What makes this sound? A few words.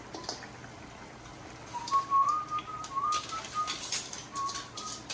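whistling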